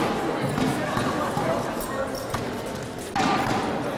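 Indistinct background chatter with scattered sharp knocks and thumps, the loudest about three and a half seconds in.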